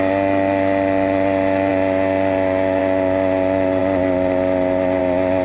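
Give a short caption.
Small two-stroke engine of a motorized bicycle pulling away.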